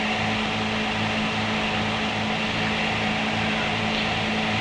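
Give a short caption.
A steady low electrical hum with several steady tones over even hiss, unchanging throughout: the background noise of an old film soundtrack, not the sound of the machine on screen.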